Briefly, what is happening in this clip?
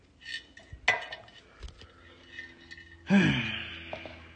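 Pieces of broken glass clinking and knocking as they are handled and cleaned up, in several separate strikes, some of them ringing.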